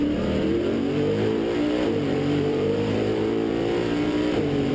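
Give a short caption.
Drag-race 383 small-block Chevy V8 in a 1965 Chevrolet Nova, heard from inside the cabin.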